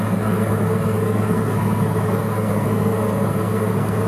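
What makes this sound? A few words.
machinery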